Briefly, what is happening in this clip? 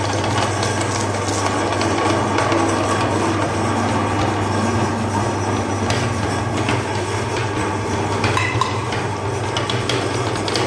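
Electric meat grinder's motor running steadily after being switched on at its rotary switch, with a strong low hum.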